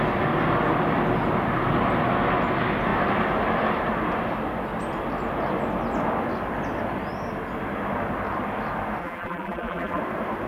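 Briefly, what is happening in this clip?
Two Boeing CH-47 Chinook tandem-rotor helicopters passing overhead, their rotors chopping loudly and steadily.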